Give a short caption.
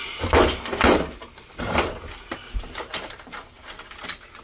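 Handling noise from a McCulloch Mini Mac 30 chainsaw being taken apart on a workbench.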